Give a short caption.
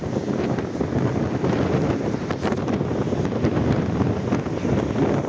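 Strong storm wind buffeting the microphone: a dense, steady low rumble with brief gusty crackles.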